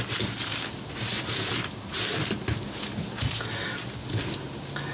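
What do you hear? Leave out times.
Sponge soaked in rust remover rubbed along the steel rails of American Flyer toy train track: faint, repeated scrubbing strokes, wiping surface rust off the rail tops.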